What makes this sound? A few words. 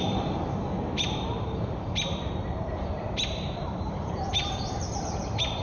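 robin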